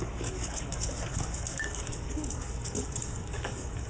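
Light footsteps with scattered soft clicks, fairly quiet.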